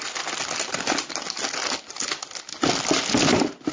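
Clear plastic wrapping crinkling as it is handled around the yellow batteries and charger of a cordless drill kit. The crackling is loudest a little after two and a half seconds in.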